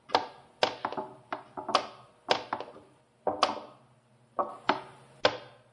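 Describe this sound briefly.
Chess pieces set down on the board and a wooden chess clock's buttons pressed in quick succession: a string of sharp wooden clacks, often in pairs, as moves are played one after another.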